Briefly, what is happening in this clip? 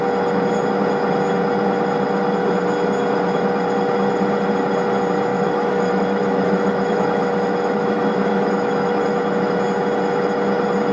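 A few faint knocks.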